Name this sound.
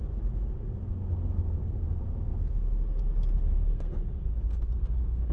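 truck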